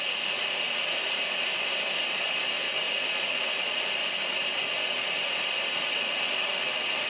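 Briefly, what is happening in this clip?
Steady industrial machinery noise at a chip-dumper yard: a loud, unbroken hiss with several steady high whining tones.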